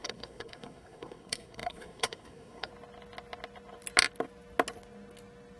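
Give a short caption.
Small scattered clicks, taps and light metallic clinks of a screwdriver working screws out of a circuit board and of the loosened screws and board being handled.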